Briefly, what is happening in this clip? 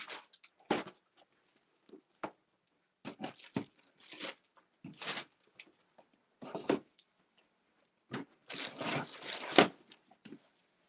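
Plastic packaging rustling and crinkling in short, irregular bursts as items are handled.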